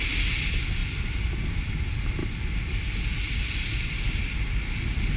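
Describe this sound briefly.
Airflow rushing over the microphone of a camera carried on a paraglider in flight: a steady, loud wind roar with heavy low rumble that swells and eases.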